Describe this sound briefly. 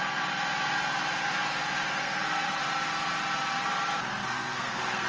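Kubota compact diesel tractor pulling a subsoiler shank through soft, wet ground, its engine running steadily under load.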